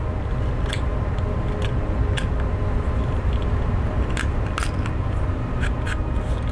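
Scattered sharp clicks and light scrapes of plastic model kit parts being handled and cleaned of flash, over a steady low hum.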